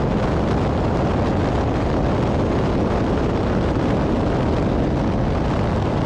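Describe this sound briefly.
Steady highway rumble of tyres and wind while driving alongside a semi truck, with no distinct engine note or separate events.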